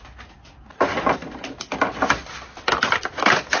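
Thin plastic bottles and cut bottle pieces being handled on a workbench, giving irregular crinkling and crackling that starts abruptly about a second in.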